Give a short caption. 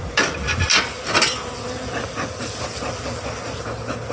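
Honeybees buzzing steadily around an opened hive.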